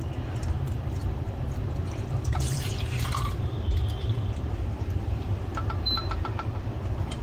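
Melted clarified butter (ghee) pouring from a pot through a silk-lined strainer: a faint trickle and drip, a little louder about two and a half seconds in, over a steady low hum.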